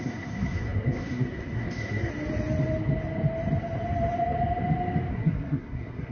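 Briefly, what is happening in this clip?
Southern Class 377 Electrostar electric multiple unit pulling away.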